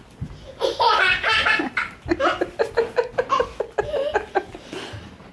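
A small child laughing: a long peal about half a second in, then a string of short rhythmic giggles that fade near the end.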